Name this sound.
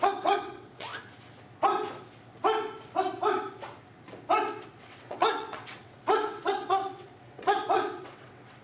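dog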